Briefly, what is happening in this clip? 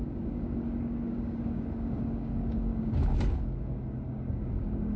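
Car cabin noise while driving.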